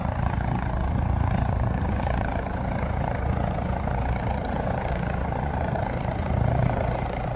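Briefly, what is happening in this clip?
Air ambulance helicopter approaching to land, its rotor and engine noise steady and getting gradually louder as it closes in.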